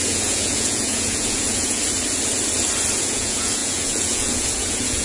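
Steady, even hiss of background noise, with no bird calls or other distinct sounds.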